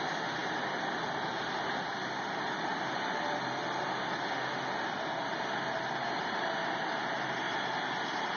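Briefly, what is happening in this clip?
Engines of Blue Angels F/A-18 Hornet jets running as the jets taxi out: a steady jet noise that slowly grows louder.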